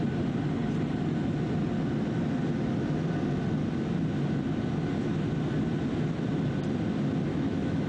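Steady jet engine and airflow noise heard inside the cabin of a Southwest Boeing 737 climbing out after takeoff: a loud, even low rumble with faint steady tones above it.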